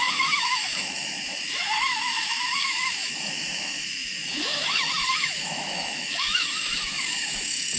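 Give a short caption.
Frogs calling.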